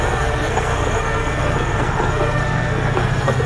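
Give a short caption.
Railway passenger coaches rolling past over a timber trestle: steady wheel-on-rail noise with scattered clicks from the wheels crossing rail joints and a few brief wheel squeals.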